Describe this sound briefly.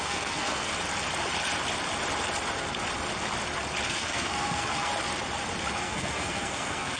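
Steady rushing of wind on the microphone and water at the shore, with a faint steady hum underneath and a few light crackles.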